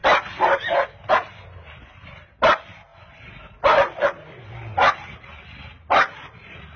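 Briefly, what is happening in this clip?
Dogs yelping and barking.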